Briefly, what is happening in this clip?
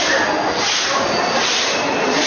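Train running on rails with a regular wheel clatter over rail joints.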